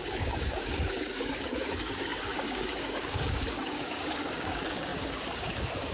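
Shallow mountain stream rushing and splashing over rocks, heard close up. A short pitched sound just after the start, and a few low thumps later on.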